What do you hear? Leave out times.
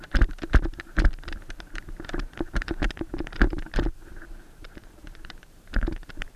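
Dense, irregular knocks, scrapes and rustles of a player moving through dry grass and brush, with the body-worn action camera being jostled.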